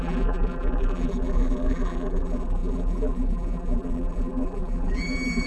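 Low, steady cockpit noise of a Diamond DA40 in the landing flare, heard through the headset intercom. About five seconds in, the stall warning starts: a high-pitched tone that rises slightly, then holds steady. It sounds as the nose is pulled up for touchdown and the wing nears the stall.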